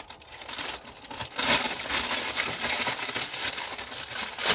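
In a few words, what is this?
plastic bag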